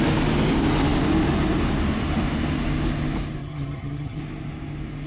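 InterCity 125 (HST) diesel train passing at speed, the rush and rumble of its coaches on the rails fading away over the first few seconds. A steady low diesel hum from a second train coming in carries on underneath, with one sharp click near the end.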